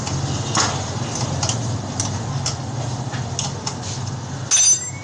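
Light clicks and taps of hand tools and metal parts on a children's bicycle's front fork and brake, with one loud metallic clank that rings briefly near the end, over a steady low hum.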